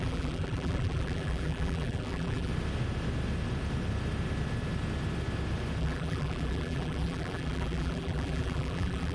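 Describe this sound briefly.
Eurocopter AS350B3 Ecureuil single-turboshaft helicopter in cruise flight, heard from inside the cabin: a steady, loud low drone of rotor and engine with a faint high whine held at one pitch.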